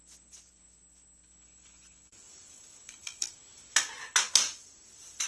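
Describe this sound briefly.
Small screwdriver turning tiny T6 Torx mounting screws into the side of a Samsung 840 EVO 2.5-inch SSD: faint scattered metallic clicks and scrapes over a steady low hum.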